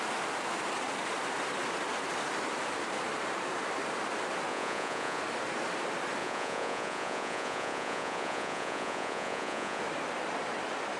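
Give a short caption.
Steady rushing of the Gave de Pau river in flood, fast white water swollen by snowmelt and recent rain.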